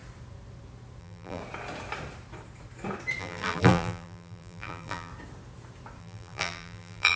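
Hand tools and loose metal parts being handled during engine teardown: a string of scattered knocks and metallic clinks, the loudest about three and a half seconds in, and one near the end that rings briefly.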